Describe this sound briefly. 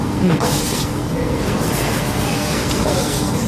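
Chalk drawing on a blackboard: a few short scraping strokes over a faint steady hum.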